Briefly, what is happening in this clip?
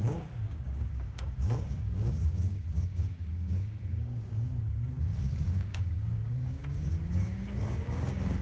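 Modified cars' exhausts rumbling as they pull out at low speed.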